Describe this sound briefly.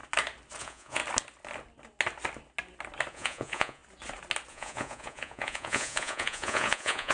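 Paper crinkling and rustling as a manila clasp envelope holding a bag of tea is handled and its flap folded down, in many short, irregular crackles and taps.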